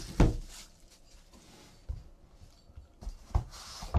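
Handling of a rigid trading-card box on a tabletop: two sharp knocks in the first half second as the box is set down, then quieter scratching and rustling with a few lighter taps as the lid is opened and the inner box is lifted out.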